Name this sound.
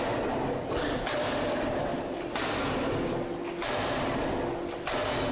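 forging hammer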